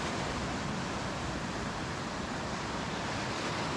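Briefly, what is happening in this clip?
Sea waves breaking and washing up on a beach.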